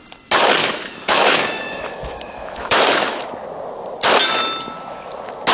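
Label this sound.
pistol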